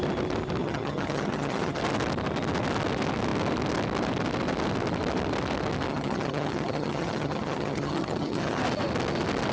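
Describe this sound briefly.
Open Test Track ride vehicle running fast on its outdoor loop: a steady rush of wind over the open car and on the microphone, mixed with the car's tyre and running noise.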